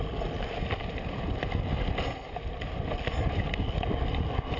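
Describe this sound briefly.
Mountain bike riding a bumpy dirt trail, heard from a camera mounted on the bike.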